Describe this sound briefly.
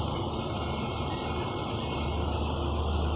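Steady low rumble and hum of an express train hauled by a WAP-7 electric locomotive, approaching the platform slowly.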